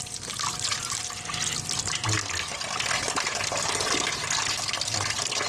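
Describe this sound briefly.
Tap water pouring steadily in a thin stream and splashing into a stainless steel pot of water, with extra splashes from hands working snails in the water.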